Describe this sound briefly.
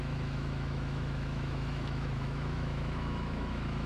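ATV engine running under way at a fairly steady speed, its pitch rising and dipping slightly a few times.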